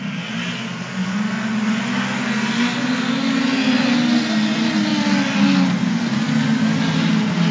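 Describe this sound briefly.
Compact speedcar engines racing round a dirt speedway oval, their pitch rising and falling as they go through the turns.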